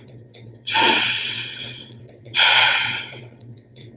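A woman breathing audibly twice, about a second and a half apart, each breath starting suddenly and fading away.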